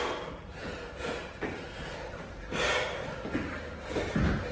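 Heavy, breathy panting and puffs of exhalation from men exerting themselves through burpees, with one dull thud about four and a half seconds in as a body lands on the rubber gym mat.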